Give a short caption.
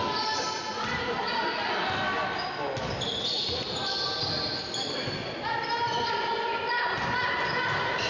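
A basketball bouncing on a wooden gym floor during play, with players calling out, echoing in a large sports hall.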